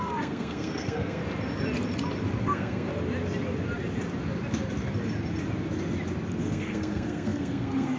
Soundscapes > Urban
Calisthenics park ambience in Almassora
Background sounds from a playground in Almazora Castellón, where we can hear the sounds of children playing and cars passing on the roads. Recorded on October 17, 2025.